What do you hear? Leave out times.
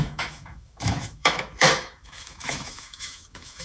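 Paper and cardstock being handled and shuffled on a plastic scoring board.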